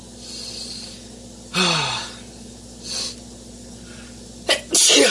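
A man building up to a sneeze: a drawn-in, voiced "ahh" with a falling pitch about one and a half seconds in and a faint breath, then one big sneeze near the end.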